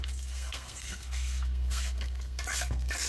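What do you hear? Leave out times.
Masonry work on a concrete block pillar.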